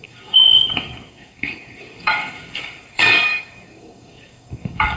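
A measuring cup clinking against a glass mixing bowl as semolina is tipped in: about six sharp, ringing clinks, the loudest about half a second and three seconds in.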